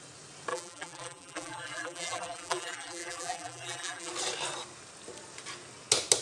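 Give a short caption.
Metal ladle stirring thick rice kheer in a metal pot: a soft scraping swish with occasional light clicks against the pot.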